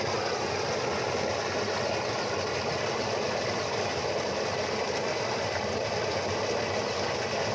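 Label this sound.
flowing water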